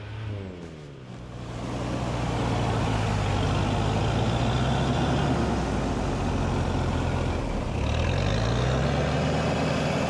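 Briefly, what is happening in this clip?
Off-road Daihatsu Rocky's engine revving up and down again and again as it pushes through deep mud and slush, with churning and splashing under the tyres.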